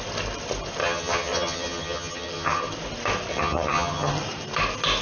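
A spoon stirring thick broccoli and skate soup in a steel pot. A few short, irregular knocks sound as it hits the pot, more often in the second half.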